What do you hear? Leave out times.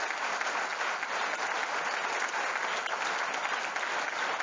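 Audience applauding, starting abruptly and holding steady.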